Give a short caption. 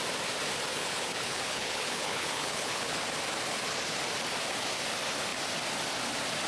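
Steady, loud rush of a waterfall pouring into its plunge pool, even and unbroken.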